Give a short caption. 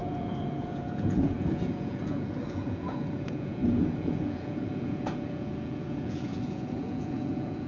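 Berlin S-Bahn electric train heard from inside the carriage while running.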